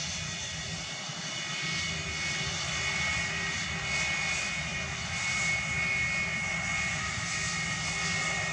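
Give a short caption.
Airbus A321 airliner's twin jet engines running as it moves along the runway: a steady jet whine that grows gradually louder.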